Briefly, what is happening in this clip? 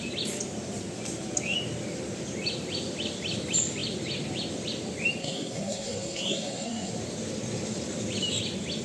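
Outdoor birdsong over steady background noise.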